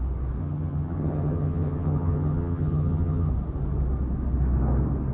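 Steady, deep rumble of a four-engine turboprop transport plane in flight, with rushing wind noise.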